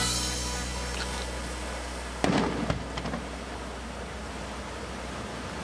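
Aerial fireworks bursting: a sudden boom about two seconds in that rumbles away over the following seconds.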